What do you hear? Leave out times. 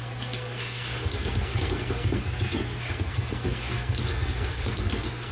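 Pen writing on paper at a desk.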